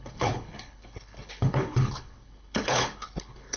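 A few light knocks and clacks of die-cutting gear being handled on a table: the cutting plates and metal die of a Big Shot die-cutting machine taken apart after a piece of paper has been cut. The knocks fall about half a second in, in a cluster near the middle, and again around three seconds in.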